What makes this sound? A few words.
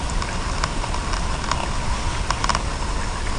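creek ambience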